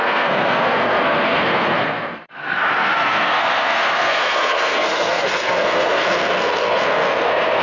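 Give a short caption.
Four Blue Angels F/A-18 Super Hornet jets flying over low in diamond formation.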